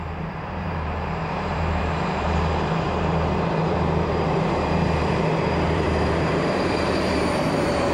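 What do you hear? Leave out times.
Two DB class 218 diesel-hydraulic locomotives, working in tandem, pass with a heavy car-transport train.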